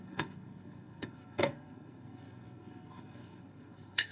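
A few light knocks as a shot glass and a plastic measuring jug are set down on a glass-ceramic hob, then a short clatter near the end as a china plate scrapes over the rim of the mixing bowl while orange zest is tipped in.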